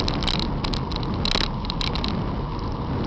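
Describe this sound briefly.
Wind rushing over a bicycle-mounted camera's microphone while riding along a road, loud and steady, with frequent sharp clicks.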